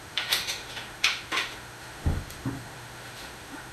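A 5 mm Allen key working a bicycle seat-post clamp bolt loose: a handful of sharp metal clicks in the first two seconds, then two duller knocks a little past the middle.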